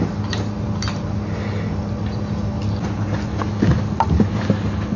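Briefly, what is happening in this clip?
Boxer puppies and an adult boxer scuffling and padding about on a mat in a wire playpen.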